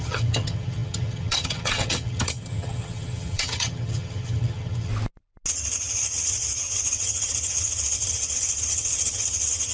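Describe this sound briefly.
Steady low kitchen hum with scattered light clicks and knocks as ingredients go into an aluminium pressure cooker. After a cut, the closed pressure cooker on the stove gives a steady high hiss of escaping steam.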